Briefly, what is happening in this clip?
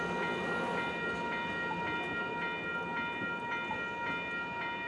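Grade-crossing warning bell ringing steadily as the bilevel passenger cars of an Amtrak Pacific Surfliner train roll past over the crossing.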